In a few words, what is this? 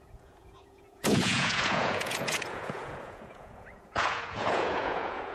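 gunshot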